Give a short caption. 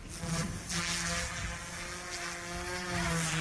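Small electric RC helicopter, a Goosky S2 on a 3D-printed airframe, flying fast. Its motors and rotors make a buzzing whine whose pitch swings up and down over and over as it swoops past.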